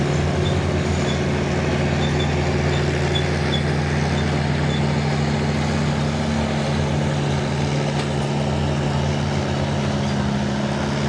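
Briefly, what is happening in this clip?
Small classic farm tractor pulling a weight-transfer sled at a slow crawl, its engine running steadily under load with an even low hum that does not change.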